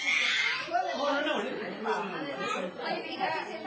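Overlapping chatter of several people talking at once, with a brief higher-pitched voice near the start.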